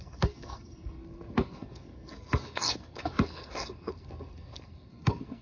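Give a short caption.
Basketball bouncing on a concrete driveway.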